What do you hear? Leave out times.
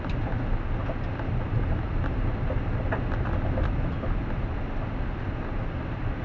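A car being driven at a steady pace: a continuous low rumble of engine and tyre noise heard from inside the cabin, with a few light ticks.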